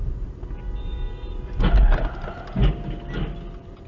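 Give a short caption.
Road and engine rumble inside a moving car, fading as the car slows.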